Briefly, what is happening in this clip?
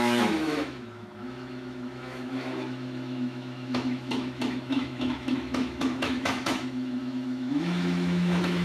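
High-powered blender motor running on thick chocolate avocado mousse while a tamper is pushed down into the jar.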